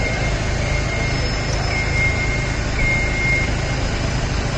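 Carry deck crane's engine running steadily, with a short warning beep about once a second that stops about three and a half seconds in.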